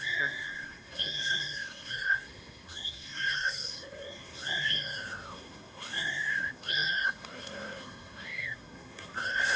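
Four-week-old kittens crying: a string of high mews that arch up and then fall, about two a second, from several kittens at once and sometimes overlapping. A few sharp clicks near the end.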